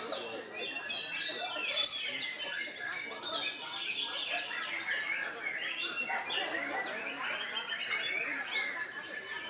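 White-rumped shama (murai batu) singing a dense, unbroken run of varied whistles, chirps and harsh squawky notes, with one loud high whistle about one and a half seconds in. Other contest birds and background chatter mix in.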